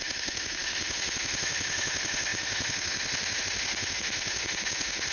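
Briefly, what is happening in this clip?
Jinming SCAR V2 battery-powered gel blaster firing on full auto.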